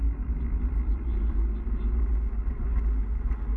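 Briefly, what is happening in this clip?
Heavy, continuous wind buffeting on the camera microphone mixed with tyre rumble from a mountain bike rolling fast on tarmac.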